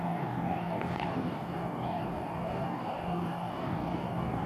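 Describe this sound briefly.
TRA Puyuma (TEMU2000) tilting electric train pulling slowly out along the platform, a steady electric hum.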